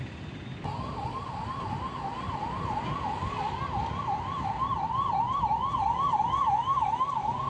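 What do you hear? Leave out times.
Busy street traffic.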